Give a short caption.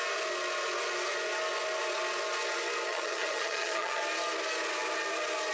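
Several steam whistles on coupled Shay and Climax geared steam locomotives blowing together, a dense chord of tones held steadily without a break.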